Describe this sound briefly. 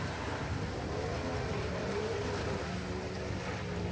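Seaside ambience: wind buffeting the microphone over surf, with a steady low rumble and faint, distant voices.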